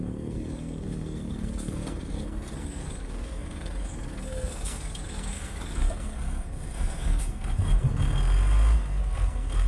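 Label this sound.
truck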